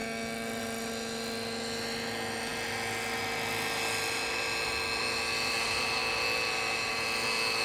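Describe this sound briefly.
Knight 50 3D radio-controlled model helicopter flying: a continuous high engine-and-rotor whine with several steady tones.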